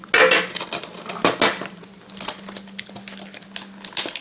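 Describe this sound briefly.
Plastic shrink wrap on a DVD case crinkling and crackling in irregular bursts as it is handled and worked open by hand.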